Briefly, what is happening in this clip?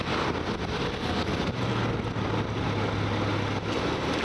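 Wind rushing over the microphone of a moving motorcycle, with the bike's engine running steadily underneath at cruising speed.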